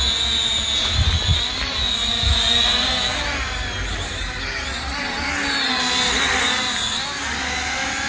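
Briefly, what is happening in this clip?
Cheap mini foldable quadcopter drone (model 998) hovering and manoeuvring low: a steady high-pitched whine from its motors and propellers, the pitch wavering up and down as the throttle changes.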